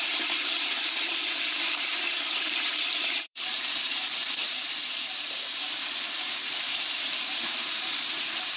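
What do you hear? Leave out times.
Hot oil sizzling and crackling as whole spices fry in a large aluminium pot, with a metal slotted spatula scraping and knocking against the pot.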